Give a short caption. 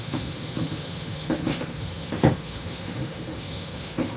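Whiteboard eraser rubbing across a whiteboard, wiping off marker writing in faint repeated strokes, with a few soft knocks.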